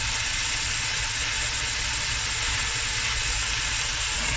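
Beef cubes searing in hot oil in a pot: a steady sizzle.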